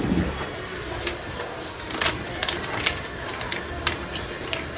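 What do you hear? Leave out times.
Buttery sauce simmering in a metal wok: scattered small pops and crackles of bursting bubbles, with a few dull bumps.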